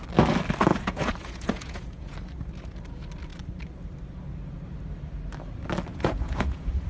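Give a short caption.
Irregular crunching and rustling close to the microphone, like footsteps on snow and rubble.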